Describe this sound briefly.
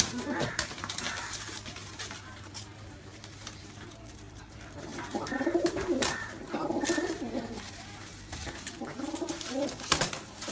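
Domestic pigeons fighting: repeated cooing.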